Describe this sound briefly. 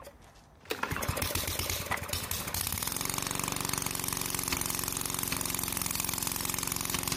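Walk-behind lawn mower's small single-cylinder engine, pull-started.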